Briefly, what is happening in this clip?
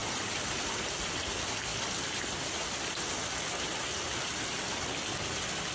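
Steady rain falling, an even hiss that does not let up, with a couple of small sharp clicks.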